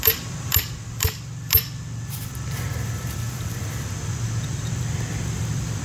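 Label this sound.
chisel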